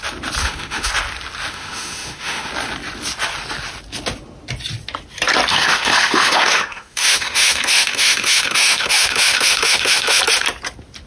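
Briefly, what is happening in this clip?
Fingertips tapping and scratching on the glass of a mirror in soft, rapid strokes.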